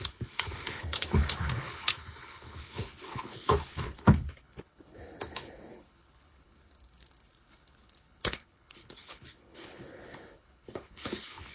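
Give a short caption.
Hands handling a small plastic Miko Mini robot: scattered light clicks and knocks of the plastic shell and buttons, with some rustling.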